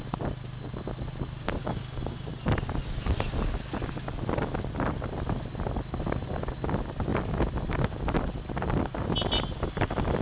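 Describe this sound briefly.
Ride in a motorcycle-drawn tuk-tuk carriage on a rough dirt road: the motorbike engine runs with a steady low hum under a constant, irregular clatter of rattles and knocks from the carriage, with wind on the microphone.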